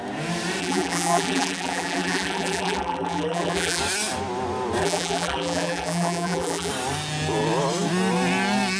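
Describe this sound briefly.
Motocross dirt bike engines revving hard, the pitch climbing and dropping again and again as the riders open and close the throttle.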